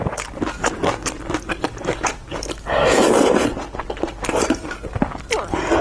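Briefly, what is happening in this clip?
Close-miked eating: crunching bites and chewing of a crisp sesame flatbread.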